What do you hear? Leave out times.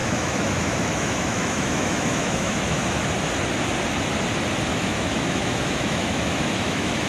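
Waterfall: white water rushing steadily over a wide, rocky cascade, a continuous hiss with no breaks.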